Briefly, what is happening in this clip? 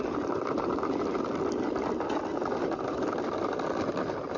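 Hard plastic wheels of a large toy car rolling over rough concrete and brick as it is pushed along by hand, a steady rolling noise with no pauses.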